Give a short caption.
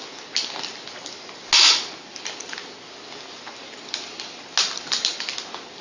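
Irregular sharp clicks, snaps and light crackles of hands handling a laptop LCD panel, freeing its taped display cable.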